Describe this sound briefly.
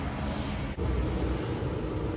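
Road traffic: a car's engine and tyres on the road, a steady hum.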